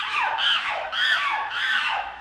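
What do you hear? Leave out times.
Chimpanzees screaming during a squabble.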